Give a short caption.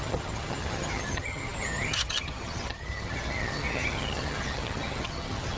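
Woodland ambience: a steady low rumble of wind on the microphone.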